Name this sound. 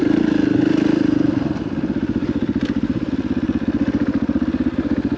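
dirt bike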